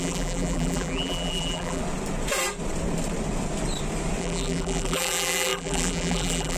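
Loud, steady engine and road noise inside a speeding intercity bus, with a short horn toot about two and a half seconds in and a longer horn blast a little after five seconds in, as the bus closes on and passes another bus.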